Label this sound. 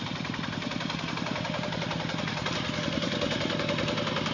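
walking tractor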